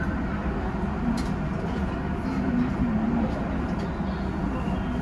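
Steady low rumble and hum of an electric commuter train standing at a platform, heard from inside the driver's cab.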